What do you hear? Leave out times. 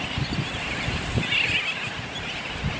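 A large seabird colony calling.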